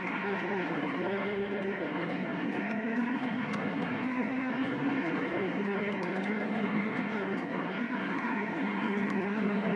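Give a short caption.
Lionel Legacy O-gauge Union Pacific ES44 model train running: a steady diesel engine sound from the locomotives' sound system, mixed with the rumble and light clicking of freight cars rolling on the track.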